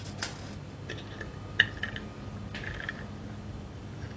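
Small Torx screwdriver working the tiny screws of a hard drive's platter clamp: scattered light metallic clicks and scrapes, the sharpest about two seconds in.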